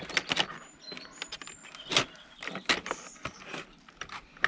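Screwdriver prying at the plastic cleaner head of a Dyson DC41 vacuum, with a string of sharp clicks, knocks and scraping as the stiff brush bar, wedged in with dirt, is worked loose. A few brief high squeaks sound in the first two seconds.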